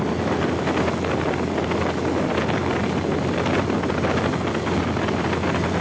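Wind buffeting the microphone over the steady drone of a motorcycle under way.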